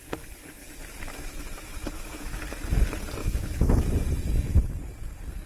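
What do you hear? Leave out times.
Hardtail mountain bike rolling down dirt singletrack: wind buffeting the microphone over tyre rumble, with scattered clicks and rattles from the bike.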